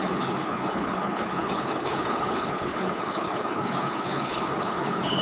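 Steady background noise with a low hum and a steady high tone, with brief high chirps and a few faint crackles now and then.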